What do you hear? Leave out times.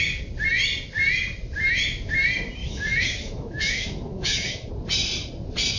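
Male golden pheasant calling.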